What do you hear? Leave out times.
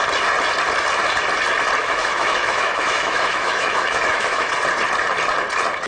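Audience applauding steadily.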